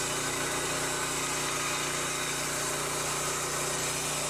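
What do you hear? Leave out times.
Pascal Métal portable bandsaw mill running, its small gasoline engine driving the band blade through a log: a loud, steady engine drone under a high sawing hiss.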